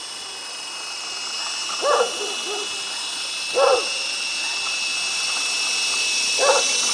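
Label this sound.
RC helicopter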